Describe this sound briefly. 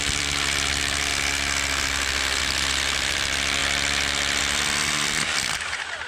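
Electric drill boring holes in concrete.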